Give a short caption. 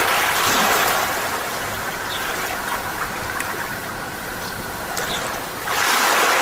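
Sea waves washing onto a shore.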